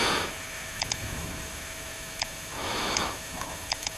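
Computer mouse clicking: about six sharp clicks, some in quick pairs, over a faint steady hum and hiss.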